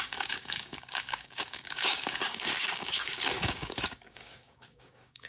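A Pokémon booster pack's foil wrapper being torn open and crinkled by hand: a dense crackling rustle that dies away about three and a half seconds in, leaving only faint handling.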